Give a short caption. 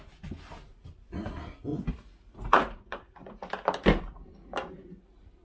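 Irregular clicks, taps and light knocks of a power cord and its 12-volt socket plug being handled.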